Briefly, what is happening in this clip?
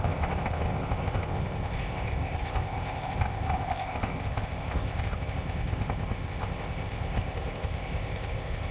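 Cessna 172 Skyhawk's piston engine and propeller running at a steady drone, heard inside the cockpit as the plane rolls along the runway.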